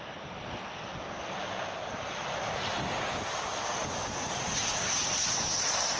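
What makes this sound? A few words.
jet aircraft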